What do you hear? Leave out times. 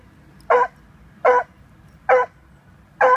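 Small wire-haired dog barking excitedly at a squirrel.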